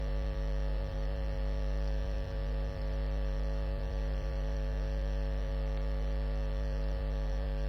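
Steady low electrical hum with evenly spaced overtones and nothing else; no strokes of the press are heard.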